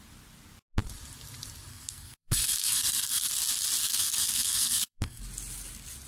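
Köfte meatballs sizzling as they fry in a pan, a steady hiss for a few seconds that starts and stops abruptly. Before and after it, two short stretches each open with a sudden thump that dies away.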